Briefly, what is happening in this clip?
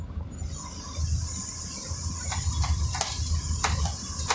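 Ride noise inside a moving city bus.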